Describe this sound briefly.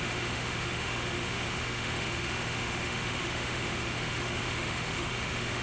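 Piper Arrow's single piston engine and propeller droning steadily in the cabin in level flight: a constant low hum with a thin steady tone above it.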